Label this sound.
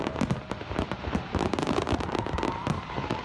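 fireworks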